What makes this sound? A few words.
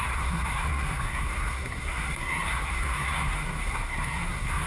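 wind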